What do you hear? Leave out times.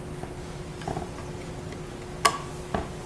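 Needle-nose pliers working against the metal action of a Daisy 499B BB gun to press in the safety's retaining tab.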